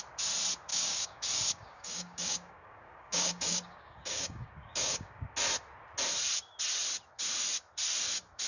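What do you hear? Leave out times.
Compressed-air paint spray gun with a gravity-feed cup hissing in many short bursts, cutting in and out as the trigger is pulled and released.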